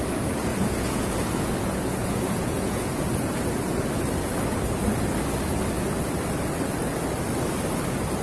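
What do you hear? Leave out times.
Fast-flowing river rushing over rocks and rapids: a loud, steady wash of white-water noise.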